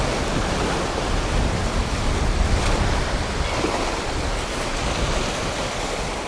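Sea surf washing and breaking against the stone blocks of a rock jetty, with wind rumbling on the microphone.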